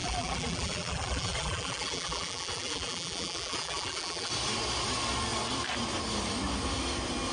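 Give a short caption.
Radio-controlled model excavator working: a faint motor whine that rises and falls in pitch as it moves, over a steady hiss.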